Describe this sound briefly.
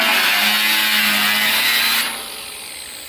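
Angle grinder cutting into the steel lid of a drum.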